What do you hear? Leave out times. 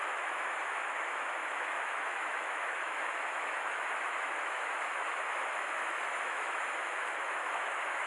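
Mountain stream rushing over a small cascade: a steady hiss of flowing water.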